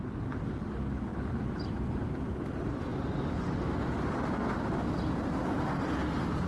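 Steady low rumble of a motor vehicle running, slowly growing louder.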